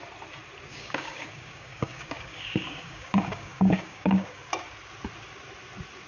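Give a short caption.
Steel spoon and plate knocking and clinking against a steel cooking pan as coconut paste is scraped into the jackfruit: scattered sharp knocks.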